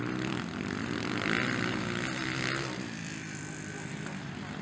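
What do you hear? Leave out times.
Four-stroke 230cc motocross bikes racing on a dirt track, their single-cylinder engines revving up and down through throttle changes and shifts.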